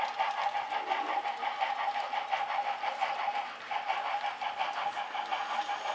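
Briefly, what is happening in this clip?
Model railroad locomotive running on the layout.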